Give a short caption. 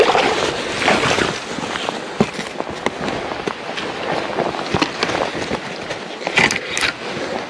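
Water splashing and sloshing, with scattered sharp clicks and knocks throughout.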